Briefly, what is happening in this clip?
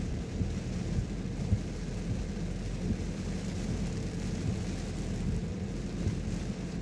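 Car driving through deep flood water: a steady low engine rumble under a constant rushing wash of water.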